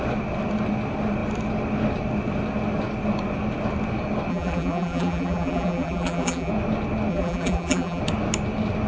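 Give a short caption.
SteelSeries gaming mouse clicking, first in quick runs of several clicks and later in single clicks and pairs, over a steady background hum.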